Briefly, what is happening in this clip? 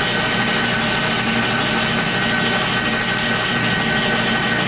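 Metal lathe running steadily while turning a metal tube, making an even mechanical hum with several high steady tones from its drive.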